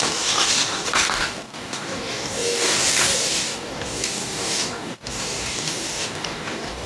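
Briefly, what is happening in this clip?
Hand and forearm sliding over the paper cover sheet of a diamond painting canvas: soft, repeated rustling swishes, with scattered small clicks and crinkles.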